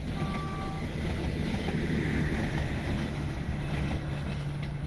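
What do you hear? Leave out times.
CC201 diesel-electric locomotive hauling a passenger train past at speed.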